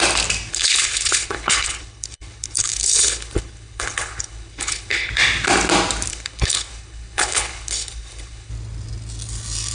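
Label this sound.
floam slime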